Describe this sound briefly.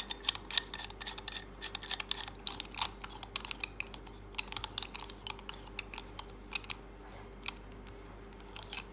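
Rotary-dial combination padlock clicking as its dial is spun right and left, with the shackle held under tension. The clicks come in quick runs broken by pauses, with a few louder single clicks in between.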